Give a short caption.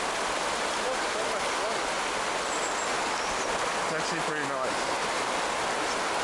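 Steady rushing of a river's water.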